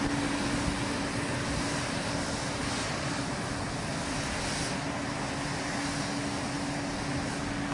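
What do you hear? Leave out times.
Johnston VT800 truck-mounted road sweeper running and sweeping: a loud, steady rush of machinery noise with a constant hum.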